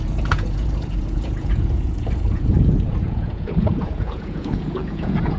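Water lapping and sloshing against a small boat's hull, with wind on the microphone: an irregular low rumble with faint ticks.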